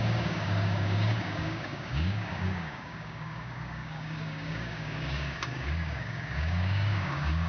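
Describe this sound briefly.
Jeep Wrangler's 4.0-litre straight-six engine revving up and easing off again and again under load, working the vehicle through a muddy, wet ditch.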